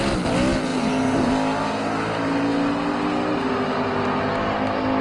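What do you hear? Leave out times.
Drag-racing muscle cars at the starting line, their engines idling, revving up and down and pulling hard off the line in rising runs. The sound changes abruptly several times from one car to the next.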